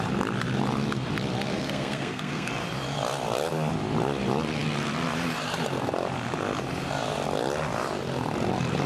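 Several racing quad bikes (ATVs) running hard past on a dirt track, their engines overlapping, the pitch climbing and dropping again and again as the riders open and shut the throttle.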